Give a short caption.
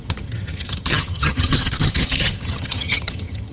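Knife blade carving into dry, crumbly bars of old soap, scraping and splitting off brittle shavings in repeated strokes.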